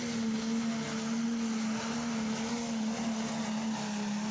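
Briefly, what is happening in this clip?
Turbocharged diesel pickup engine held at high, nearly constant revs under full load while pulling a weight-transfer sled.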